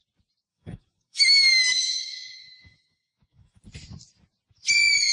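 An owl calling twice, about three and a half seconds apart. Each call is a loud, high, whistled screech that dips slightly in pitch at its onset, then holds and fades out over about a second and a half. A soft low thump comes shortly before each call.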